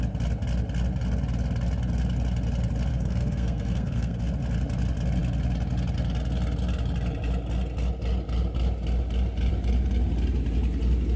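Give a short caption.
Chevrolet Camaro 1LE's V8, fitted with an aftermarket camshaft, idling through its quad-tip exhaust with a rhythmic, choppy lope.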